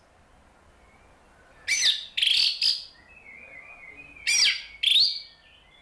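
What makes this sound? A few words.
thrush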